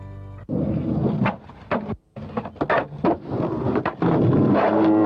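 Skateboard wheels rolling on concrete, with several sharp clacks of the board striking the ground or a ledge. Near the end a loud, long, steady call starts.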